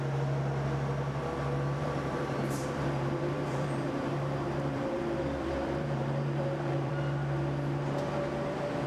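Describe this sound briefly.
Pullman-Standard R46 subway cars rolling slowly through a station: a steady rumble with a low hum and a faint whine that climbs slowly in pitch.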